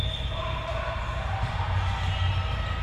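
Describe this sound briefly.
Indoor volleyball play in a large echoing gym: a few sharp ball hits.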